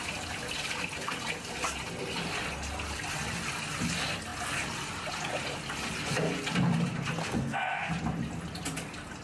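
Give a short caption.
Water running from a handheld shower sprayer and wall tap, splashing over a dog and into a concrete sink as the dog is rinsed. Scattered short knocks and clatter run through it.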